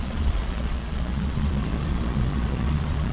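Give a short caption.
A car driving on a wet highway in heavy rain, heard from inside the cabin: a steady low rumble of engine and road under the hiss of tyres on wet tarmac and rain on the car.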